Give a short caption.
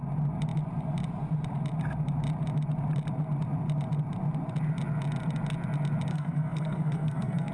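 Steady, loud low rumble of road and wind noise picked up by a handlebar-mounted camera on a bicycle rolling alongside queued traffic, with the engines of nearby cars, vans and a bus mixed in.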